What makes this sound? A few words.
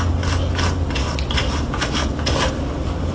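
plastic tray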